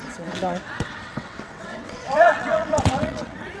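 A football kicked on the pitch: two dull thuds, one about a second in and a louder one about three seconds in. Men shout across the pitch.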